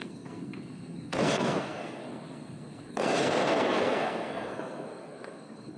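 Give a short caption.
Consumer artillery shells (Assorted Artillery Shell FCC2015P) fired one after another from a mortar tube.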